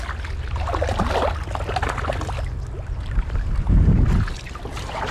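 A hooked rainbow trout splashing and thrashing at the water's surface as it is brought in to be netted, in irregular splashes over a low rumble, with a dull thump about three and a half seconds in.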